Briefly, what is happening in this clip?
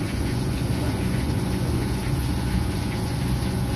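Citizen M16 Swiss-type CNC sliding-headstock lathe running a cut, with cutting fluid flooding over the spinning workpiece: a steady machine hum under the wash of coolant.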